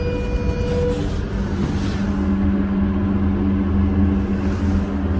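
Elevator car button pressed, answered by a steady beep lasting about a second. About one and a half seconds in, a steady low hum from the hydraulic elevator starts and runs on over a low rumble.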